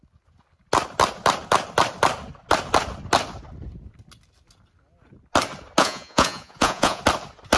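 Handgun shots at close range in two rapid strings: about eleven quick shots half a second in, a pause of about two seconds, then about eight more near the end.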